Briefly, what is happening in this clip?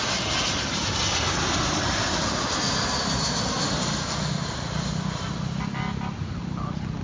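Two jet airliners passing low overhead on landing approach, one after the other. Each one's engine noise swells and fades, with a whine that falls in pitch as it goes by.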